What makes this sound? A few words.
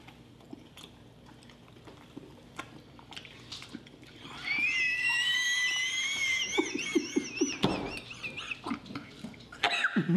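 human voice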